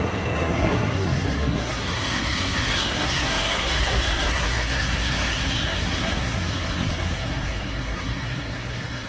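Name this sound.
road traffic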